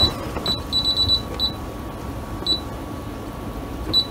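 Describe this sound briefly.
Key beeps from a Brother embroidery and sewing machine's touchscreen as its buttons are tapped: short, high beeps, mostly single and spaced out.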